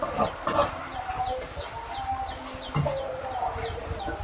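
Chickens: faint, repeated high falling peeps about twice a second, with a few short lower clucks. A brief burst of noise about half a second in.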